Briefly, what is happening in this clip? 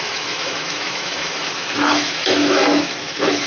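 Tomato-onion mushroom gravy bubbling at a simmer in a frying pan.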